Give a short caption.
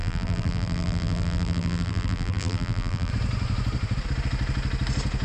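Honda CRF dual-sport motorcycle's single-cylinder four-stroke engine running at low revs with an even, steady beat.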